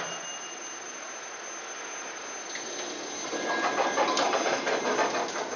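Public lift's car and machinery running in the shaft: a click just after the start, then a mechanical whirring and rattling that grows louder from about three seconds in as the car arrives at the station.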